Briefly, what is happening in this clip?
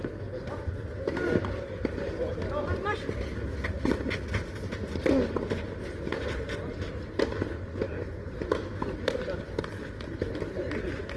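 Tennis balls struck by rackets during doubles points on a clay court: a series of sharp hits.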